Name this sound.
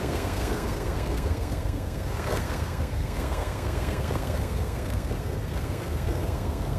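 sea waves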